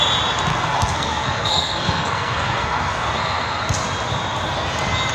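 Volleyball rally in a large, echoing multi-court hall: a steady din of crowds and play from many courts, with sharp ball contacts and bounces and a few short whistle blasts.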